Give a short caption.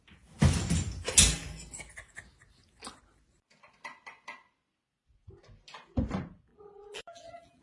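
A metal clothes drying rack draped with towels clatters loudly as a cat jumps off it, pulling the cloths down.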